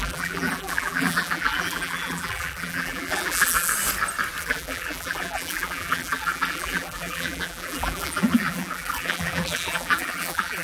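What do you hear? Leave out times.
A flock of farmyard chickens and ducks calling, a steady chorus of many short clucks and quacks.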